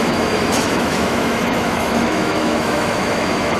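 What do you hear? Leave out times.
Steady hum of a Taoyuan Airport MRT train standing at the platform, its running equipment drowning out a faint, steady high whine.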